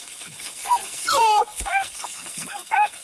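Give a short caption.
Hunting dog barking and yelping in about five short, high calls spread unevenly, baying at a paca holed up in its burrow.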